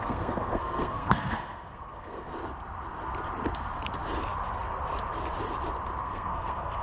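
Airsoft gunfire: scattered pops and clicks, with one sharp, loud snap about one and a half seconds in.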